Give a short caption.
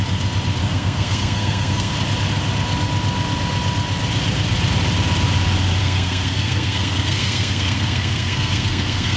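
Diesel freight locomotives running with a steady low engine rumble as a freight train rolls by, with a thin steady whine over it.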